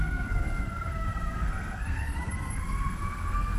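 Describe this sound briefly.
Emergency vehicle siren in a slow wail: the pitch climbs quickly.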